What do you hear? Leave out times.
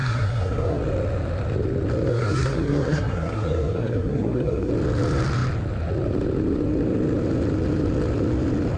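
Steady engine and road noise of a vehicle being driven along a road.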